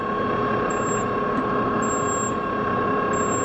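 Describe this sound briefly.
A machine-shop motor running steadily: a constant mechanical hum with a steady whine over it, unchanging throughout.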